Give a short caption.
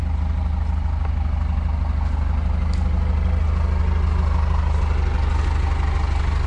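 Off-road jeep engine running steadily at low revs.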